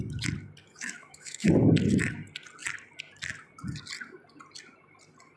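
Freezer frost crunching: a run of sharp crackles, with two heavier crunches, one at the start and one about two seconds in, thinning out toward the end.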